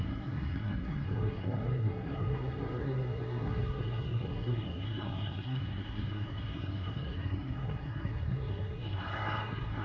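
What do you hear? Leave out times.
Car horns of a wedding convoy honking in long held blasts over a steady low rumble of passing engines.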